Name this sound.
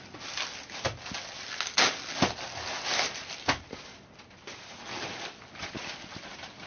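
fabric rustle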